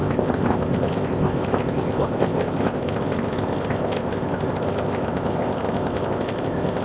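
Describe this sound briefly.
Glacier ice front calving.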